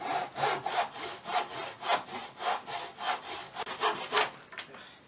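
Hand saw cutting through wooden timber in quick back-and-forth strokes, about three to four a second, stopping about four and a half seconds in.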